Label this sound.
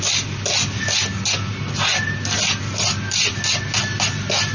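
spoon scraping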